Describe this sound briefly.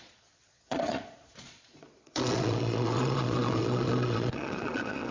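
Drill press running with an offset boring head taking a light cut in a metal hinge ear, sneaking up on the final hole size.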